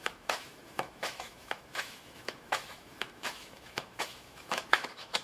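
Tarot deck being shuffled by hand: a quick, uneven run of soft card slaps and clicks, about three or four a second.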